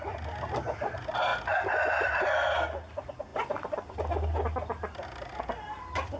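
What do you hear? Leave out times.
Roosters clucking throughout.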